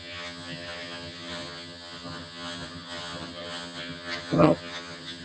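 Footsteps walking over dry, sparse grass and dusty ground, heard as an uneven run of small soft crackles and scuffs.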